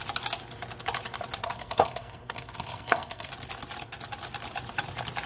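Wire whisk beating a thick flour-and-oil roux with hot stock in a mixing bowl: fast, irregular clicking and tapping of the wires against the bowl, with a couple of louder knocks about one and a half and two and a half seconds in. The stock is being whisked in gradually so the roux does not clump.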